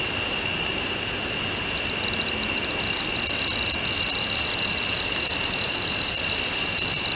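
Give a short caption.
Night chorus of insects.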